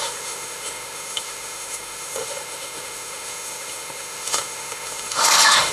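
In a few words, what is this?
handling clatter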